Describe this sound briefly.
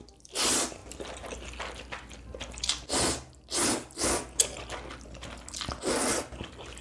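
A person slurping ramen noodles in spicy broth.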